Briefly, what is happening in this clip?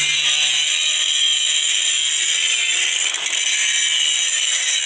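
Makita 4½-inch angle grinder with a general-purpose grinding disc grinding heavy rust off the steel of a 1968 Case 580CK backhoe bucket. The grinding hiss is continuous over the motor's steady whine, and the pitch dips a little several times as the disc is pressed harder into the steel.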